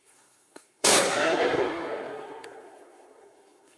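Enigma FP3 firecracker (1.9 g) going off about a second in: one sharp bang followed by a long echo that fades away among the trees, a very clean sound.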